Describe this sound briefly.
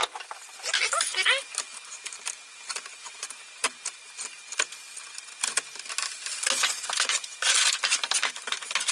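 Wooden dowels clicking and knocking as a small log-cabin wall is fitted together by hand, with irregular sharp taps and short clusters of clatter.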